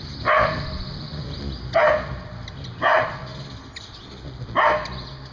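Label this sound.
dog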